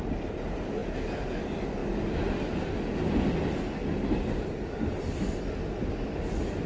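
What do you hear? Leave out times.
New York City Subway 6 train running at speed, a loud steady rumble of wheels on rail with a few sharp clicks over rail joints.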